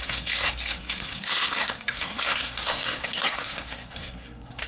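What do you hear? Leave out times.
A bag of sugar crinkling and rustling in the hands as it is unrolled and opened, in a run of irregular crackles.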